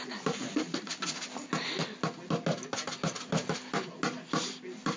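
Bongo drums struck with a dog's paws: quick, uneven slaps on the drumheads, about three or four a second.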